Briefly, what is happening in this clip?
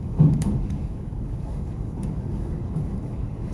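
Sharp clicks and knocks of a screwdriver against an angle grinder's plastic and metal housing as it is handled and reassembled.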